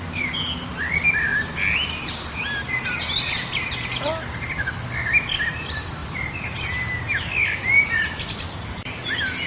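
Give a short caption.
Outdoor chorus of small birds chirping and twittering in many short, overlapping calls.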